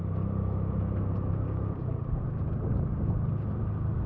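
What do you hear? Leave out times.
Motor scooter engine running steadily at cruising speed, under the wind and road noise of riding on a wet road.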